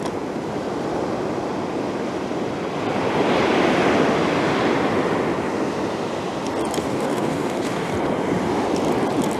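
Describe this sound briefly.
Sea waves breaking on the beach.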